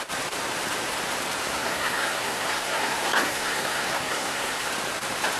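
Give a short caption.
Steady hiss of background noise, with a sheet of paper being picked up and handled.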